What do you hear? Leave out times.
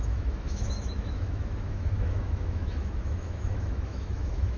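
Outdoor ambience: a steady low rumble.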